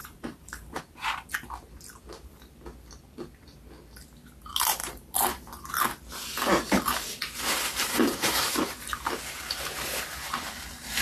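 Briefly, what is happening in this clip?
A crisp chip being bitten and chewed with loud crunches.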